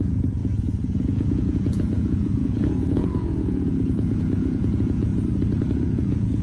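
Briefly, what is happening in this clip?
Trials motorcycle's single-cylinder engine running at low revs with rapid even firing pulses, its pitch rising and dipping slightly as the throttle is feathered, while the bike is held at the foot of a steep dirt bank before a climb.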